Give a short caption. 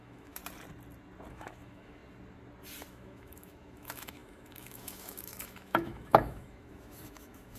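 Fingers pulling the bone out of a slow-roasted pork butt in a metal roasting pan: soft wet squishing and tearing as the meat gives way, with scattered small clicks.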